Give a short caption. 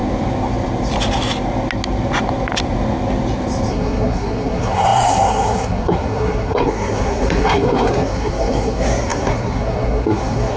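A metal spoon scraping and clanking against a metal baking tray and the rim of a stockpot as chicken pieces are pushed off the tray into the pot.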